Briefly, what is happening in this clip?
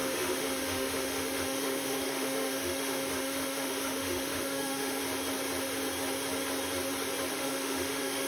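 Singer Peppy Delite mixer grinder switched on, its motor running at a steady high hum and whine as it churns cream with water to bring out butter.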